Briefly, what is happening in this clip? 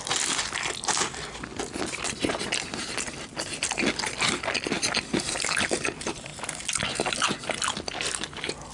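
Close-miked eating: a samosa with rice and butter chicken sauce being bitten and chewed, with many sharp, irregular crunches and mouth clicks.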